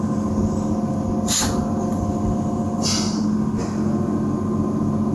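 A small puppy blowing sharply out through its nose once about one and a half seconds in, with a fainter puff about a second and a half later, over a steady low hum.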